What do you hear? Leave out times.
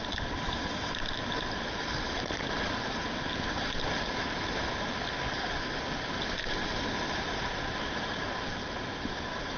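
Whitewater rapids rushing steadily around a kayak, with several sudden splashes of water and paddle strokes close by.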